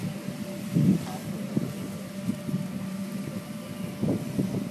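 A steady low motor hum, with wind buffeting the microphone.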